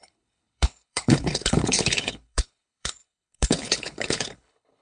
Sound effects > Objects / House appliances
Breaking pot long
A mug being smashed with a hammer - taking several smashes
ceramic, pottery, mug, breaking